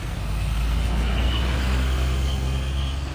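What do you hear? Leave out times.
A heavy road vehicle passing close by on a wet road.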